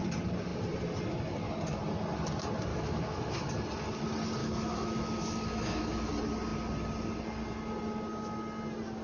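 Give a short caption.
Cabin sound of a BKM 321 trolleybus in motion: body panels and fittings rattle and knock, over a steady low hum from the electric drive.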